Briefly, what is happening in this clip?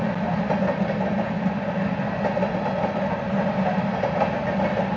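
Freight train of loaded covered hopper cars rolling steadily past: a continuous, even noise of wheels on rail with no breaks or sharp clanks.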